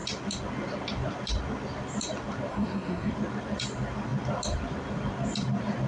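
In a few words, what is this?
computer mouse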